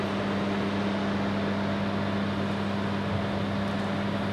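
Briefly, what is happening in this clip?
Steady low hum over a hiss from a large louvred outdoor electrical equipment cabinet, unchanging throughout.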